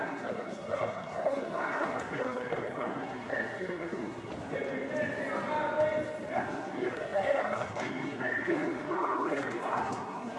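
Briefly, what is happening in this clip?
A crowd of young people talking at once in a large church sanctuary, many overlapping voices with no single speaker standing out, along with footsteps on the floor.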